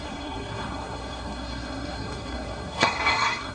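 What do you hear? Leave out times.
Diesel engine of heavy construction equipment running steadily.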